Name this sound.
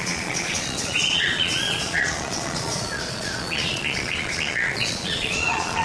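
birds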